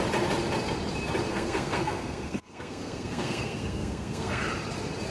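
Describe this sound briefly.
Large four-point contact ball slewing bearing being turned by hand, its steel balls rolling in the raceway with a steady rolling noise.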